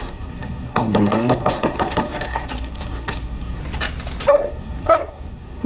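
Yorkie puppy crying out while being held: two short yelps about four and four and a half seconds in, then a long cry that starts near the end and rises in pitch. Before the yelps comes a quick run of sharp clicks and taps.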